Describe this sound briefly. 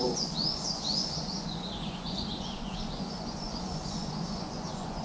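Songbirds singing in repeated runs of short, high chirps over a steady low background rumble.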